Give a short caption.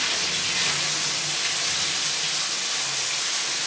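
Tomatoes and chilies frying in a hot pan: a steady sizzling hiss as the wet vegetables cook in the oil.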